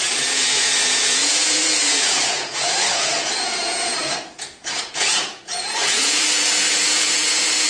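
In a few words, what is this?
cordless drill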